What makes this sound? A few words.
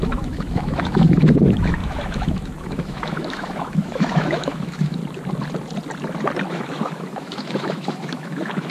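kayak paddling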